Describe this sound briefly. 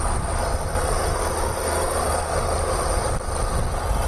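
Fishing boat's engine running steadily at cruising speed under way, a loud continuous rumble and low hum mixed with the rush of water along the hull.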